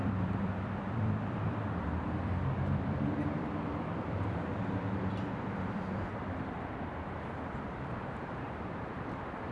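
Steady rush of road traffic, with a lower engine hum from a heavier vehicle that fades away over the first half.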